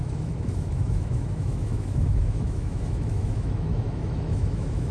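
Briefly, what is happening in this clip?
Car driving on a rain-soaked highway, heard from inside the cabin: a steady low rumble of road and engine noise with a hiss of tyres on the wet road and rain.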